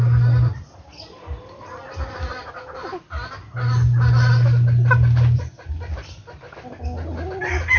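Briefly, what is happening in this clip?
A flock of heritage chickens clucking while feeding.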